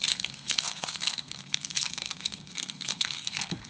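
Foil wrapper of a Pokémon Sun & Moon booster pack crinkling and crackling in a quick, uneven run as it is opened and the cards are drawn out.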